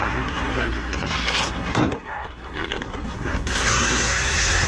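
Outdoor ice hockey: skate blades scraping the ice, and a sharp crack about two seconds in as a puck is shot into the net. A steadier scraping hiss starts a little past the middle.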